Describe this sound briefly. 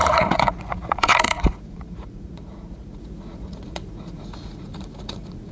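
Handling noise.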